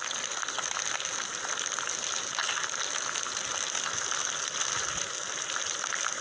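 Meat frying in a pan over a gas camping stove: a steady sizzle with many small crackles and spits, a few louder pops scattered through it.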